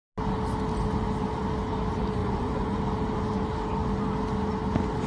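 Cabin noise inside a Boeing 737 MAX 8 on the runway before the takeoff roll, with its CFM LEAP-1B engines at low power. A steady hum and rumble with a steady whine cuts in abruptly about half a second in.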